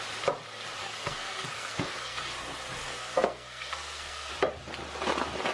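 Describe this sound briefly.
Chicken and shredded vegetables sizzling steadily in hot oil in a pot as they are stirred with a wooden spoon.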